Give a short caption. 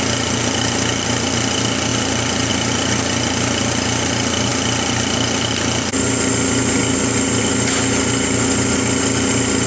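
Steady hum of running lab equipment: cooling fans with an electrical hum underneath, from the mask aligner's lamp power supply.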